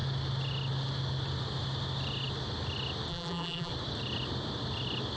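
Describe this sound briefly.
Crickets chirping.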